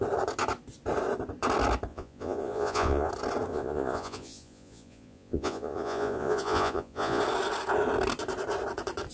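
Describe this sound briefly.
Felt-tip marker writing cursive letters on paper.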